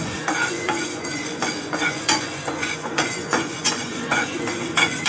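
A spoon stirring fenugreek seeds and black peppercorns as they dry-roast in a nonstick pan: light, irregular clicks and scrapes, a few a second, as the spoon knocks the pan and the seeds rattle.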